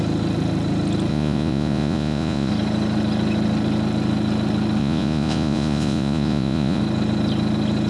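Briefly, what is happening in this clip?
A vehicle engine idling steadily close by while the vehicle stands still.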